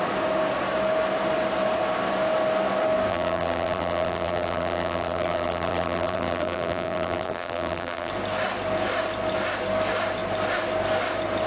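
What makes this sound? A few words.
laser engraver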